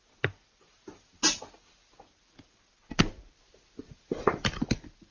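Soft handling sounds of a plastic zip tie being threaded through a yoga mat and around a wire fence panel: scattered single clicks and rustles, then a short run of quick clicks about four seconds in.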